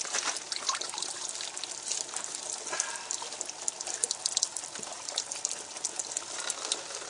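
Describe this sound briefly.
A 12-inch lapidary drop saw's water-cooled diamond blade cutting through petrified wood, with water spraying and spattering off the blade and many small crackles.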